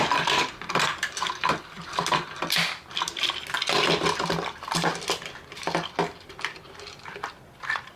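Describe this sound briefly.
Toy plastic handcuffs and their chains being fiddled with as the locks are picked.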